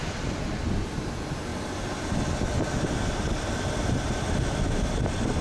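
Steady low rumble of a moving vehicle with wind noise, as from a motorhome on the road.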